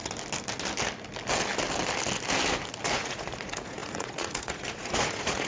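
Plastic packaging crinkling and rustling in irregular bursts as it is pulled out of a cardboard box and handled.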